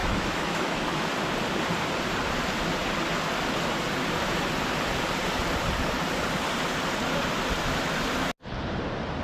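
Steady rushing wind with low buffeting on the microphone. It drops out for an instant about eight seconds in, then carries on duller.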